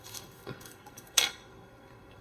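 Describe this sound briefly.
A fork scraping and tapping through fried rice on a foil-lined tray: a few short scrapes.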